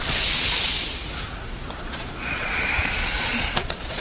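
Cardboard toy packaging box being lifted and slid away, making faint rustling and scraping in three soft, hissy bursts.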